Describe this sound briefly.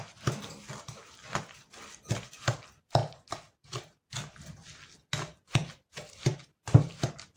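Wooden spatula knocking and scraping against a glass mixing bowl while stirring egg into a crumbly butter-and-sugar mixture.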